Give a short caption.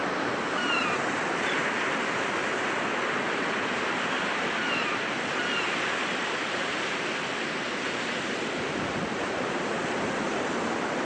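Sea surf breaking and washing onto a sandy beach, a steady rushing that swells and eases gently.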